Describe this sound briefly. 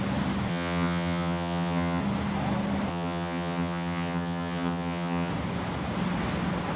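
Wind buffeting the microphone over the rush of sea water at a ship's bow.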